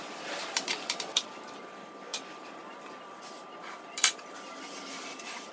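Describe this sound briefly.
Scattered light metal clinks and ticks of a small spanner working the bolts and nuts on a CNC gantry plate.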